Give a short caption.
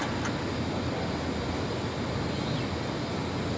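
Automated brazing machine running.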